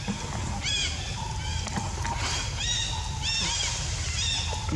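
A series of short, high-pitched animal calls, each rising and then falling, coming every half second or so and more often in the second half.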